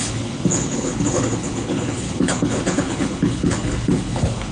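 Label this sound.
dip pen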